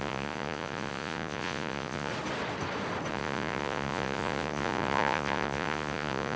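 Steady rushing noise of wind and engine from the filming craft, with no clear rhythm and a brief louder swell about five seconds in.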